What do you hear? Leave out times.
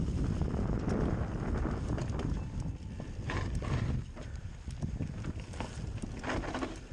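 Wind buffeting the microphone over the rumble and rattle of a mountain bike descending a rough trail at speed, with scattered clicks and knocks as it goes over bumps.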